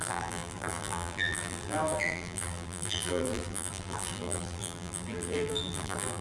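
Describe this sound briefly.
Table tennis rallies: plastic balls clicking off bats and tables in quick, irregular succession, from several tables at once, with voices in the background.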